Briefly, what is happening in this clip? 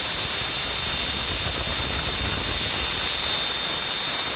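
2009 Cummins ISB 6.7L inline-six diesel engine running steadily on a test run, with a steady high whine over the engine noise.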